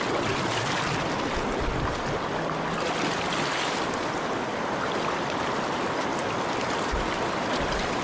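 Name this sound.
river rapids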